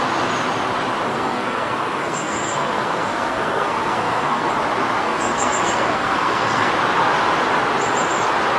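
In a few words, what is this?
traffic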